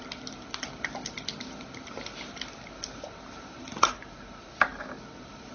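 Light clicking and handling of a plastic pump bottle of keratin hair serum, then two sharp clicks about three and a half and four and a half seconds in as the pump is pressed twice into the hand.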